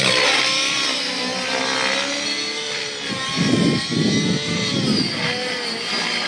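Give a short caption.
700-size radio-controlled helicopter flying, its whining drive and rotor note rising and falling in pitch as it maneuvers.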